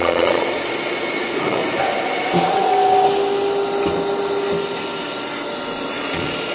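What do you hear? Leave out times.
Automatic belt sanding and grinding machines running, abrasive belts grinding metal pot bodies over a steady motor hum.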